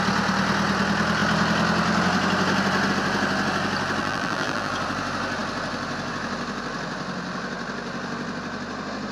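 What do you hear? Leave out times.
Engine of a mini dump truck laden with iron flat bars, running as the truck pulls away, growing gradually quieter as it moves off.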